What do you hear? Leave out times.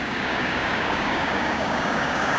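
Road traffic on a village street: a passing vehicle's noise swells to a peak and fades.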